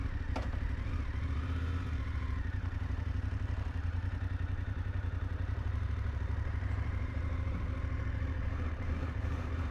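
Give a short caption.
BMW F850GS Adventure motorcycle's parallel-twin engine idling steadily.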